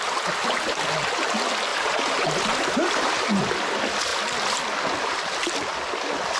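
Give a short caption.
Creek water running steadily over rocks, a continuous rushing sound.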